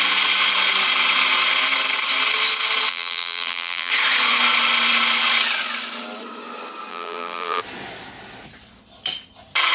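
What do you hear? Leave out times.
Old metal lathe running as it machines a brass workpiece.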